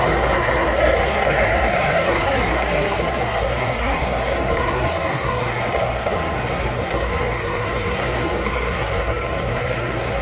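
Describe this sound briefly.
HO-scale model train running on the layout.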